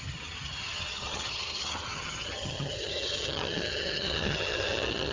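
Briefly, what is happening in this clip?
Compressed-air canister spray gun hissing steadily as it sprays rust-proofing fluid through a long extension wand.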